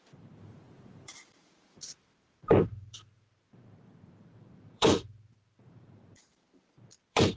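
Three steel-tip darts strike a bristle dartboard one after another, about two and a half seconds apart, each a sharp impact with a short thud. A few fainter clicks fall between them.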